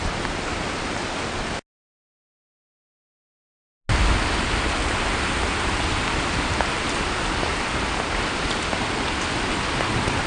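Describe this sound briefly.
Rain and running floodwater: a steady hiss.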